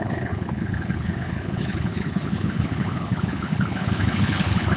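Distant diesel locomotive hauling a passenger train, a low rumble growing slowly louder as the train approaches round the curve.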